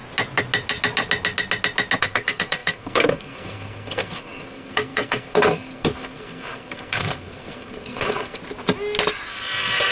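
A claw hammer tapping the edge of a chipboard loft board to knock it into place: a fast, even run of about twenty light taps, then a few separate knocks.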